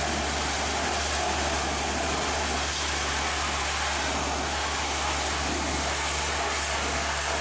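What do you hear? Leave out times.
High-pressure steam cleaner and pressure washer spray hissing hard against metal machinery as it blasts off oil and grease, with a steady low hum from the running machine underneath.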